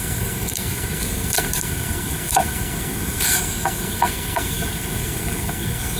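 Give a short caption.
Chef's knife cutting broccoli and red chili on a wooden cutting board: scattered sharp taps of the blade striking the board, some single and some in quick runs of two to four.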